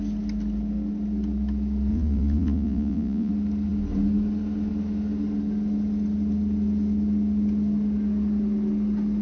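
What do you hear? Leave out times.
Diesel engine of a garbage truck running steadily, an even low hum over a rumble.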